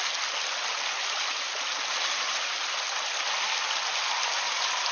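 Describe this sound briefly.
Shallow rocky stream rushing and splashing over stones.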